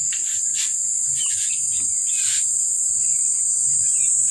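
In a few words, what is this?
insect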